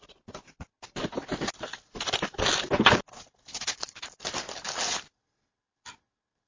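Unboxing noises: cardboard box flaps and clear plastic wrap being handled, an irregular rustling and crinkling with small scrapes. It stops about five seconds in, leaving only one faint click.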